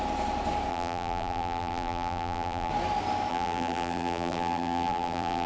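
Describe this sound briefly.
Interior running sound of an Optare Solo M950 bus with a Euro 4 Cummins ISBe diesel engine and Allison 2100 automatic gearbox on the move. The engine note climbs and drops in steps as the gearbox changes gear, over a steady high whine.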